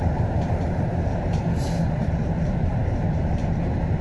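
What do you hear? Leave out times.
HF 11 AC tram running along the track: a steady rumble of wheels on rail and running gear.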